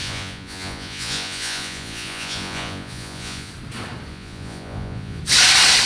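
Sound installation playing soft, uneven swishes of hiss, then a short, much louder burst of hiss about five seconds in.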